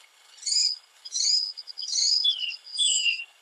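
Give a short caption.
Small birds chirping and calling over a steady background hiss.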